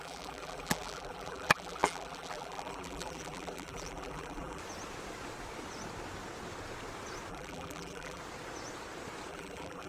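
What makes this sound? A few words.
cleaver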